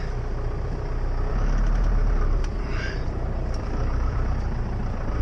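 Ford pickup's engine heard from inside the cab as the truck pulls away, growing louder under load and then dropping off sharply about two and a half seconds in, as at a manual gear shift.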